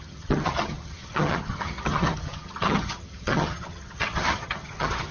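Footsteps in a small bare room: a run of dull knocks, about one a second.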